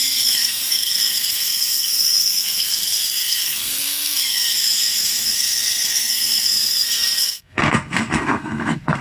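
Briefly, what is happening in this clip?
Angle grinder grinding a steel hammer head, its motor whine dipping and recovering as it is pressed into the metal.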